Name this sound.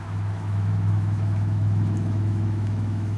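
engine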